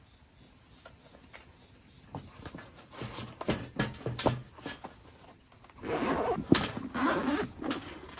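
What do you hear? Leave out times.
Camping gear being handled: scattered taps and clicks as items are picked up and set down on a hard table.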